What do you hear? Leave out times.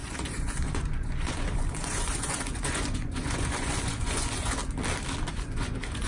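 Thin brown wrapping paper crinkling and crackling under fingers as a sticker stuck over it is picked at and peeled off.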